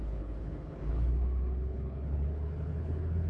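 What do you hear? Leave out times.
Denning Phoenix low-floor bus's engine and driveline heard from inside the cabin as the bus pulls away.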